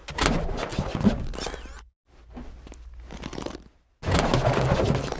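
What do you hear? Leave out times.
Latex modelling balloons being twisted into balloon animals: rubber squeaking and rubbing in three bursts.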